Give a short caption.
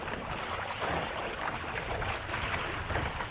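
Water rushing and splashing along a one-person outrigger canoe under way, with the single-bladed paddle catching and pulling through the water in irregular strokes.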